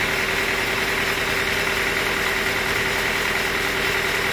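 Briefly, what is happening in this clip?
Band sawmill running without cutting: its drive and blade give a steady hum with a high, even whine.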